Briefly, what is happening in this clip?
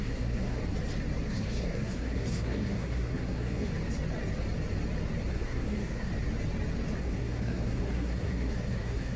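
Steady low machine rumble and hum, running evenly without change.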